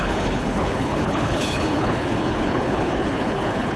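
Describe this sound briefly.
Electric street trams running on street track, one pulling away and another approaching, with a steady rumble of wheels and motors.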